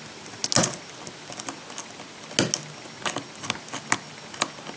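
Small metallic clicks and ticks of a hook pick working the pins of a Ruko oval pin-tumbler cylinder under a tension wrench. Two sharper clicks, one about a second in and one about halfway, stand out over fainter ticks.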